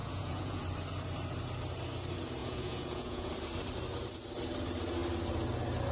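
Large mining haul truck driving on a dirt haul road: steady low, heavy engine drone, with a thin high whine over it that dips slightly in pitch near the end.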